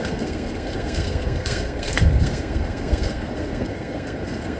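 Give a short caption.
Steady rushing of a fast river, with a few sharp clicks and knocks over it.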